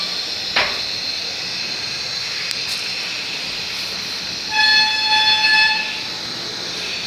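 Biogas stove burner hissing steadily with its flame lit. About four and a half seconds in, a horn sounds once for about a second, a single steady note louder than the hiss.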